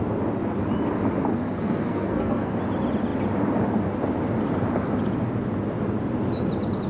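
Steady low hum of road traffic, with a few faint bird chirps and two short rapid trills, the second near the end.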